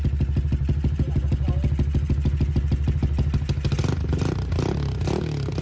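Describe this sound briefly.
Yamaha LC135's single-cylinder four-stroke engine idling through a GL Racing 32mm cutting-standard exhaust, a steady fast pulsing beat at the outlet.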